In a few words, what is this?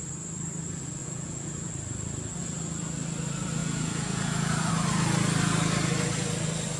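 insects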